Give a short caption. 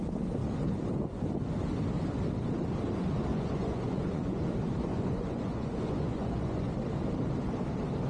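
Loud, steady rush of a waterfall close up, water plunging into its pool, with wind buffeting the microphone.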